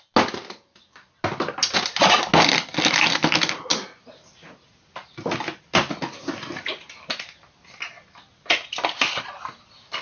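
Makeup tools and containers clattering and knocking as someone rummages through them looking for a brush: an irregular string of clicks and rattles, with a sharp knock about two and a half seconds in.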